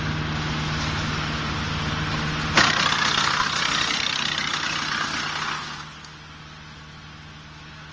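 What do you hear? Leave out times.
40 hp mobile wood chipper running hard, its engine note shifting in speed a few times.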